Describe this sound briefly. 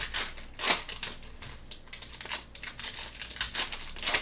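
Trading cards and foil pack wrappers handled in gloved hands: repeated short crinkling and rustling.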